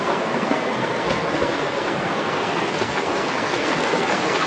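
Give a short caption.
Steady rush of flowing water, a continuous even hiss with no pauses.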